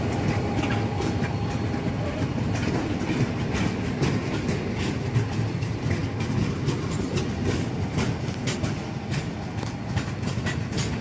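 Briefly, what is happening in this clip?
Loaded open freight wagons of a heavy chrome ore train rolling past, steel wheels clattering over the rail joints in a steady run of clicks and knocks over a low rumble.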